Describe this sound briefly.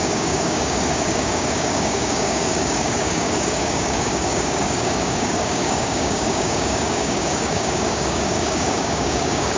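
Waterfall cascading down a rock face into a pool and over rocks: a loud, steady, unbroken rush of water.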